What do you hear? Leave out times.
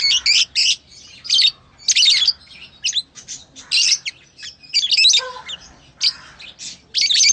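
Rosy-faced lovebirds chirping: runs of short, high, shrill chirps.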